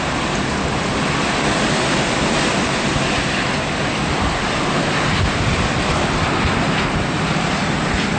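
Steady rushing noise of a wind-driven rainstorm, with gusts hitting the microphone in a few brief low thumps, one about halfway through.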